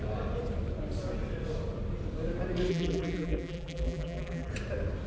waiting for the Speed Ferry to Tarifa, cafe, stairs to the embarquement, lot of concrete around